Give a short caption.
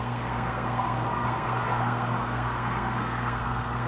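Steady background noise: a continuous high-pitched tone over a low steady hum.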